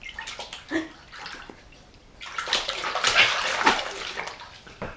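Water splashing and sloshing in a Tummy Tub, a clear bucket-style baby bath, as a baby slaps and churns the water. It starts as a few small splashes, and a longer burst of splashing about halfway through is the loudest part.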